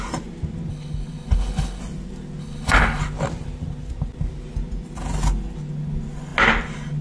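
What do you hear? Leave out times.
Kitchen knife cutting peeled raw potatoes into chunks on a wooden cutting board: a soft slicing sound through the potato.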